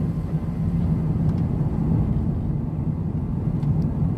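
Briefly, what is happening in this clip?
Airbus A380 cabin noise heard over the wing on landing approach.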